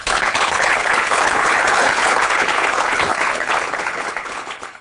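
Audience applauding: many hands clapping, starting at once and slowly fading away.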